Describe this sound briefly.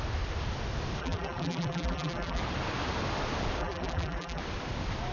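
Small surf waves breaking and washing through the shallows right around the microphone, with wind buffeting the microphone.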